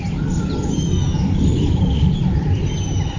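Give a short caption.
Small birds chirping and calling again and again.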